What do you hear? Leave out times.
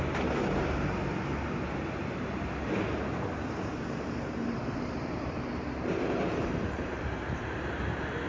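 Road traffic.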